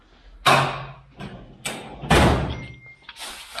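A desk drawer being rummaged and pushed shut: several sharp knocks and thuds, the loudest and deepest a little past two seconds in.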